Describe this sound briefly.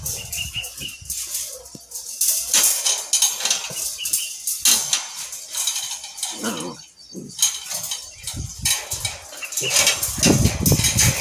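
Several puppies tussling and tugging at a cloth rag on concrete: cloth rustling and dragging, claws scrabbling.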